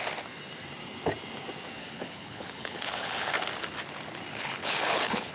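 Stiff unwaxed peach butcher paper crinkling in several bursts as a paper-wrapped pork shoulder is handled and set into a plastic ice chest, with a sharp knock from the cooler about one and a half seconds in.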